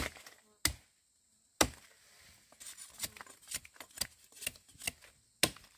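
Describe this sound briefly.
A blade chopping into bamboo.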